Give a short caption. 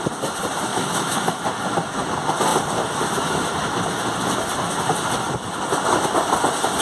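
Passenger train running at speed, heard from an open carriage doorway.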